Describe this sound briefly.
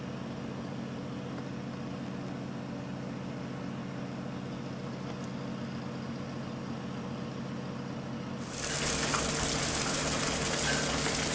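Fishing boat's engine running with a steady drone.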